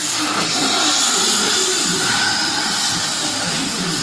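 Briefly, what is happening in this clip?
Gas cutting torch hissing steadily as its flame and oxygen jet cut through a big steel barrel.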